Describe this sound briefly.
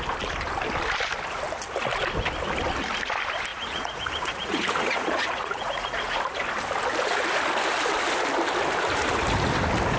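Rushing river water around a canoe, with a wooden paddle splashing and pulling through the current.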